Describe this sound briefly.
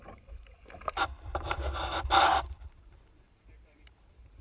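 Open-air sound on a small fishing boat at sea: a low wind-and-water rumble on the camera microphone.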